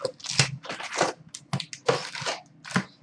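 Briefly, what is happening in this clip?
Cardboard and card packs from a Black Diamond hockey card box rustling and crinkling in quick, irregular bursts as the packs are handled and pulled out.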